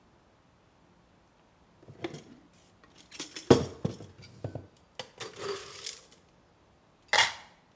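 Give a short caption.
A series of separate clinks, clicks and short rattles from handling a stainless-steel coffee canister, its lid and a small cup while measuring out coffee beans.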